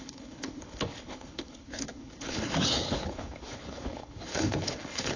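A frozen truck door being tugged at: scattered sharp clicks and knocks from the handle and latch at uneven intervals, with louder knocks about three seconds in and again near the end.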